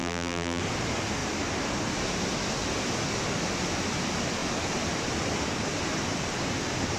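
Steady rushing of a mountain river running over rapids through a narrow rock gorge.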